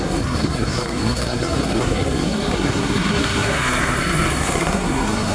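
Loud, steady rumble of wind and road noise on the camera's microphone while riding a mountain bike.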